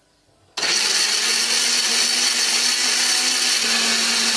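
Countertop blender switched on about a second in and running steadily, grinding shallots, garlic, red chillies, turmeric and candlenuts with a little water into a smooth spice paste.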